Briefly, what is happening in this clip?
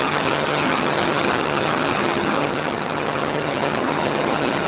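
Rough sea surf washing and breaking steadily against the rocks of a breakwater.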